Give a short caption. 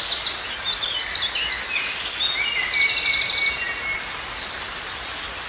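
Steady rush of a waterfall, with a songbird singing in spells of rapid trills and chirps.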